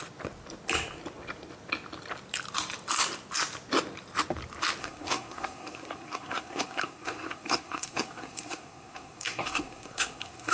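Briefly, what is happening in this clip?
A person eating grilled pork-ball skewers close to the microphone: chewing with crisp, crunchy bites that come in several louder bursts.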